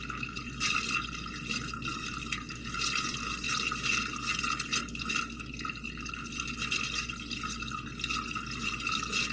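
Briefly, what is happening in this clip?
Water splashing and sloshing in a household sewer drain, with irregular drips and splashes and a steady ringing tone running under it.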